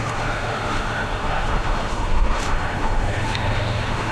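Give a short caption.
Indistinct, overlapping voices of several people talking at a distance, over a steady low rumble.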